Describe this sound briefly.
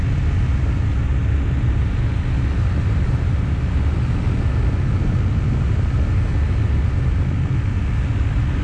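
Weight-shift trike ultralight in cruising flight: the steady drone of its engine and propeller, mixed with heavy wind rush on the microphone.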